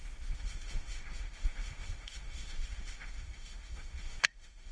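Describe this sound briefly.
Wind and body jostling on a GoPro mounted on a running dog's back.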